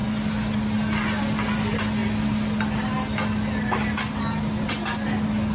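Food sizzling on a hibachi steel griddle, under a steady hum, with sharp clicks of a metal spatula chopping and scraping on the plate several times, two close together near the end.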